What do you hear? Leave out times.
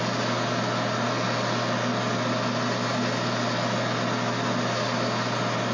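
Corded electric hair clippers running with a steady buzz as they cut hair close to the scalp.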